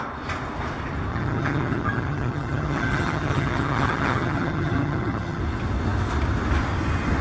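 Double-stack container freight train rolling past close by: a steady rumble of steel wheels on rails with light clacks over the rail joints. The sound drops out for a moment near the end.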